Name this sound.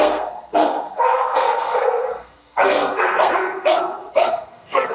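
dog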